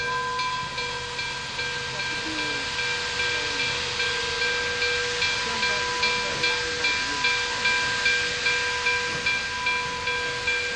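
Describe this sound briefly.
Steam locomotive bell on Nickel Plate Road 2-8-4 Berkshire No. 765 ringing in a steady, even rhythm over a continuous hiss of steam, growing slowly louder.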